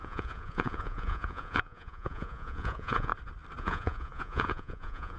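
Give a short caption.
Salsa Bucksaw full-suspension fatbike rolling fast down a dirt singletrack: a steady rush of wind on the microphone and tyre hum, broken by frequent sharp clatters as the bike rattles over rocks and bumps.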